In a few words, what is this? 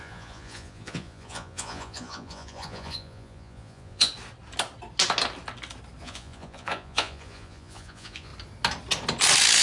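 impact wrench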